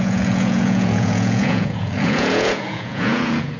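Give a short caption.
Monster truck engine revving hard on the track, its pitch climbing and falling again and again as the throttle is worked, with short dips between runs.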